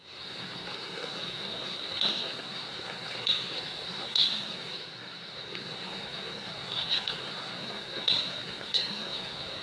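Fish pieces cooking in bubbling oily liquid with garlic, onion and ginger in a wok: a steady sizzling hiss with a faint low hum under it, and five sharp clicks or pops standing out, a cluster of three in the first half and two more near the end.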